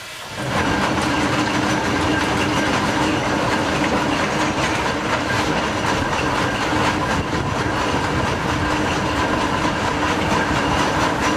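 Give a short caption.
Ruston steam excavator working.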